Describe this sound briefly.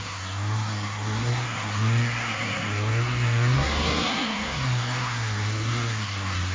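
Diesel engine of a Mahindra 4x4 pickup working through deep mud, its low pitch rising and falling repeatedly as the throttle is worked, with a few louder revs.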